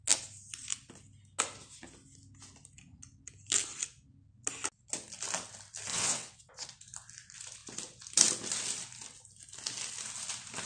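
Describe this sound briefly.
Clear plastic bag and wrapping crinkling and rustling as plastic food containers are unwrapped and handled, mixed with sharp clicks and knocks of the hard plastic containers and their clip-on lids. Later comes a quick run of about five clicks.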